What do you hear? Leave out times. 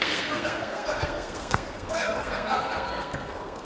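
Boxing bout in a large hall.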